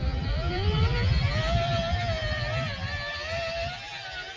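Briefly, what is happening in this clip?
Electric motor and gear whine of a Traxxas TRX-4 scale RC crawler climbing rock, rising and falling in pitch as the throttle is worked, over a low rumble.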